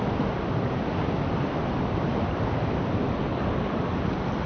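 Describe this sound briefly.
Small rocky trout stream running steadily over rocks and riffles, an even rush of water.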